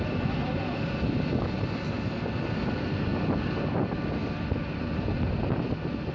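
Ship's engine running with a steady drone, mixed with wind on the microphone and rushing sea water.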